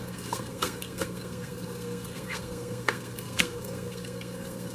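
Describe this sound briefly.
Tarot cards being handled and a card laid on a cloth-covered table.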